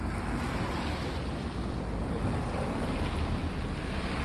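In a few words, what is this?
ambient noise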